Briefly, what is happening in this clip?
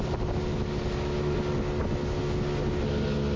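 Outboard motor of a small open boat running steadily at cruising speed, with wind buffeting the microphone.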